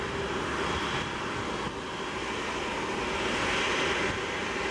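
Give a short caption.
Airbus A330 freighter's jet engines running at taxi power: a steady whine over a continuous rushing noise.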